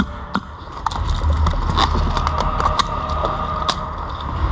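Scattered airsoft gun shots: single sharp cracks at irregular intervals, a few louder ones about a second apart among fainter ones, over a steady low rumble.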